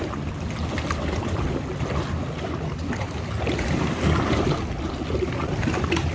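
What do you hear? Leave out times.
Water lapping and splashing around a paddled canoe, under a steady rushing noise with a few brief louder splashes.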